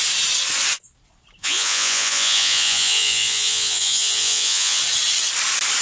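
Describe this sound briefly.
Angle grinder with a cut-off disc cutting through galvanized steel pipe in long, steady runs.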